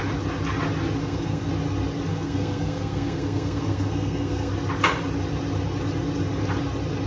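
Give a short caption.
Steady low hum of a kitchen appliance, with scattered small crackles and pops from eggplant and minced meat cooking in a lidded wok.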